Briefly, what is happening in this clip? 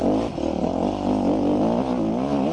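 Dirt bike engine running under way, its revs rising and falling repeatedly as the bike is ridden up a grassy hillside trail.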